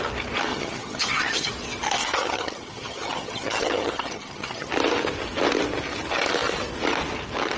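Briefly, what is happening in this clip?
Teeth biting and chewing a hard frozen ice bar: a steady run of loud, sharp crunches and cracks, with a couple of brief pauses between bites.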